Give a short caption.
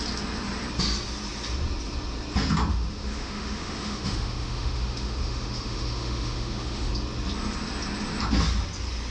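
Flood coolant splashing steadily from the nozzles of a CNC machining center onto the workpiece, with the spindle's whine falling away in the first moment.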